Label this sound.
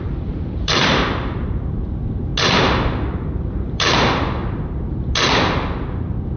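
air pistol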